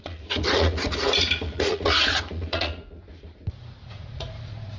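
Metal spatula scraping and stirring a coarse, crumbly flaxseed and jaggery mixture around a metal karahi, in about five strokes. It goes quieter after about three seconds, with a click and then a low steady hum.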